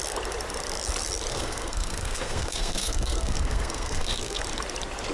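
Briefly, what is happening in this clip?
Shallow river water running over rocks, with scattered clicks and rustling close by.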